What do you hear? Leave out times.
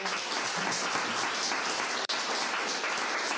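Audience applause.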